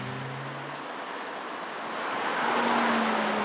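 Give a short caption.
Lotus Exige Sport 350's supercharged 3.5-litre V6 accelerating hard past the roadside, its pitch climbing through each gear and dropping at every upshift.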